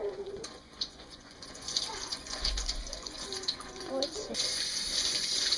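Water from a kitchen faucet running over a cheesecloth bundle of ground acorn meal as it is squeezed and worked in a stainless-steel sink; the flow gets louder and steadier about three-quarters of the way through. This is cold-water rinsing to leach the bitter tannins out of the acorn meal.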